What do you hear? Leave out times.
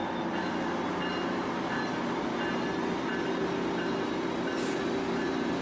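GO Transit bilevel passenger coaches rolling along the rails with a steady rumble. A few sharp clicks sound over it.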